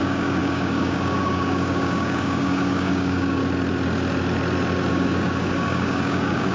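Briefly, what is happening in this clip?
Tractor engine driving a wheat thresher, running steadily: a constant drone with a high steady whine above it whose pitch wavers slightly.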